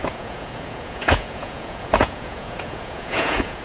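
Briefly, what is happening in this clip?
Roll-a-Cot folding camp cot being set up: several sharp clicks and knocks as its legs and frame are fitted into place.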